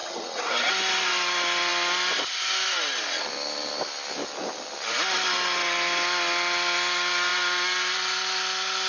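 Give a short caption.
Woodland Mills HM122 portable bandsaw mill running, its gas engine working steadily as the band blade cuts through a pine log. The engine's pitch drops and comes back up several times.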